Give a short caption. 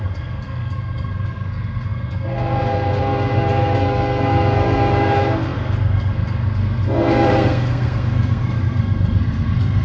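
CSX ES44AH locomotive's horn sounding a series of long and short blasts as the train approaches, over the low rumble of its diesel engines, which grows steadily louder.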